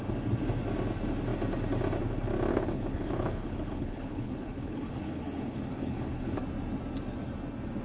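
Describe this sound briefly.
Cirrus SR22's six-cylinder piston engine and propeller running steadily at low power, heard from inside the cabin.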